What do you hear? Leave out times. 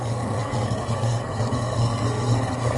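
Loud, steady wind rumble and road noise on a bike-mounted GoPro Hero2 camera moving at riding speed.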